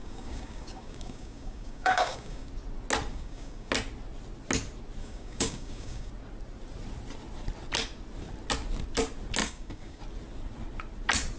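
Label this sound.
slime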